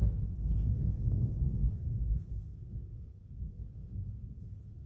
RainInsideExtended copy
The sound of rain falling on the roof of my garage. Recorded from inside the garage.
garage, hitting, indoor, inside, outside, Rain, roof